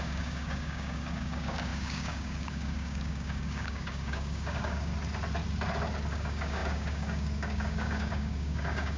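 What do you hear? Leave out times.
Heavy diesel earthmoving machine's engine running steadily under load.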